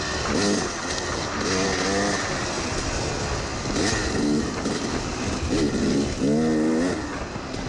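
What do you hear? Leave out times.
Yamaha YZ250X two-stroke dirt bike engine under way, revving up and dropping back over and over as the rider works the throttle and shifts through the gears.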